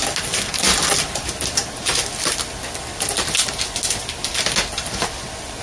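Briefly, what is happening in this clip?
A utility knife cutting the packing tape and cardboard of a large shipping box, giving irregular scrapes and clicks.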